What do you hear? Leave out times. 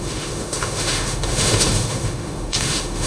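A handful of short, light clicks and knocks, about five, scattered over light rustling.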